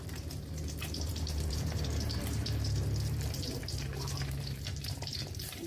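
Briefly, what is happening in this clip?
Beaten egg frying in hot oil in a wok, with steady crackling and spitting. A low steady hum runs underneath.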